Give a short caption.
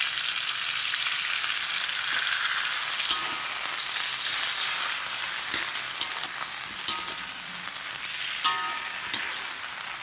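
Hot oil sizzling in a pan as sliced onion, garlic, broccoli and carrot are stir-fried, with scattered clicks and scrapes of stirring against the metal.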